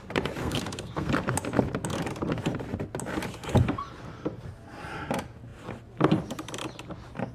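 Hand socket ratchet on a long extension clicking in quick runs with short pauses, as seat-mounting bolts are run down and tightened, with a few sharper knocks of the tool against the bracket.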